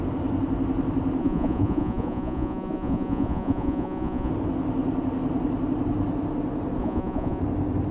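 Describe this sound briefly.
A car driving at a steady speed, heard from inside the cabin: a constant, even drone of engine and road noise.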